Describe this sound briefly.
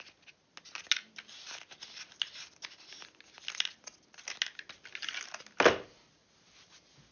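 Board game components being handled: irregular rustling, crinkling and small clicks, with a few louder knocks of pieces set into a plastic insert.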